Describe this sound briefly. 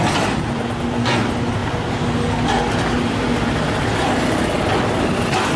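Sumitomo SH210 hydraulic excavator's diesel engine running steadily under load, with irregular sharp clanks and knocks as the bucket digs into and scrapes through soil and rocks.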